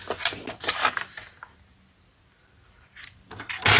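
Cardstock being slid and tapped into place on a paper trimmer, with a few short rustles and light clicks, then a pause. Near the end comes one louder, sharp, brief clack-and-rasp as the trimmer's clear cutting rail is brought down over the paper.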